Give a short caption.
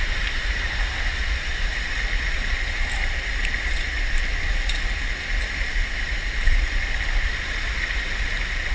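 Steady outdoor rushing noise with a low rumble, and a few faint clicks now and then.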